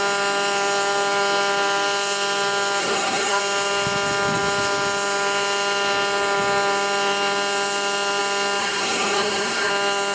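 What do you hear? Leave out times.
Multirotor drone hovering, its propellers and motors giving a steady buzzing whine with several held pitches.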